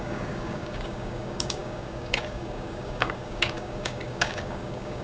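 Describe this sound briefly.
Scattered, irregular clicks of computer keys and a mouse as shortcut keys are pressed and the pointer is dragged, over a steady low electrical hum.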